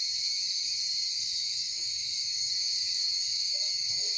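A dense chorus of crickets chirping, a steady high-pitched trill that runs on without a break ("cır cır cır").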